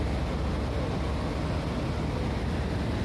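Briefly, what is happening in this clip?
Steady, loud rush of a muddy mountain stream in flood pouring through a narrow channel.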